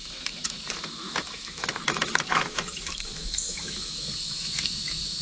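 Scattered light clicks, taps and water drips as a just-caught bream is handled out of the water, over a steady high buzz of insects.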